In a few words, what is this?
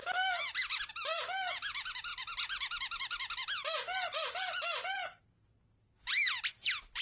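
dog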